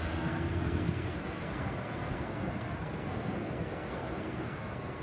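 Distant jet engine rumble of a Boeing 737-800 and its CFM56-7B turbofans as the airliner approaches. The sound is a steady low rumble that swells slightly about half a second in.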